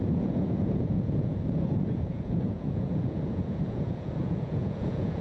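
Hurricane-force wind blowing hard across the microphone: a loud, steady low rumble with no pauses.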